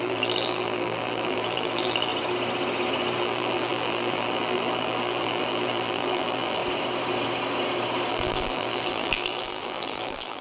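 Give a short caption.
Drill press running with its bit cutting through a metal pipe.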